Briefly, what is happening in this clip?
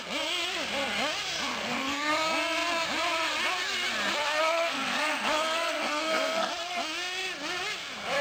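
Small nitro engines of Team Associated SC8 1/8-scale radio-controlled short course trucks revving up and dropping back over and over as the drivers throttle on and off, two or more engine notes rising and falling over one another.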